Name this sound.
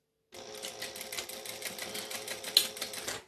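sewing machine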